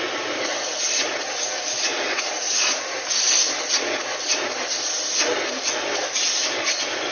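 Bosch ProPower 2500 W canister vacuum cleaner running on a test after repair, its motor at full speed with a steady loud rush of air. The hiss swells and eases again and again, and the machine works properly.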